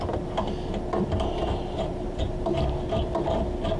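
Washing-machine hose coupling being threaded by hand onto a laundry valve outlet: irregular small clicks and scrapes of the metal fitting turning on the threads.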